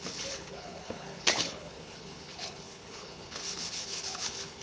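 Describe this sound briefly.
A cloth rubbing and rustling over a banana leaf as it is wiped clean, with a few sharp clicks from the leaf being handled.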